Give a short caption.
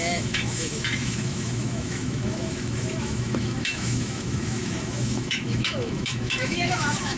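Egg bun kababs sizzling on a large flat iron griddle, with a metal spatula scraping and clicking against the hot iron in short irregular strokes as they are flipped and pressed. A steady low hum runs underneath.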